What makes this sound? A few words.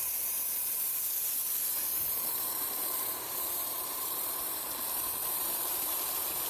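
model steam locomotive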